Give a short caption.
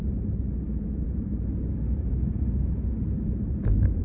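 Steady low rumble of road and engine noise heard from inside a moving car's cabin.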